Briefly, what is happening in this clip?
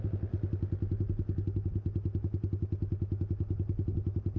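Motorcycle engines.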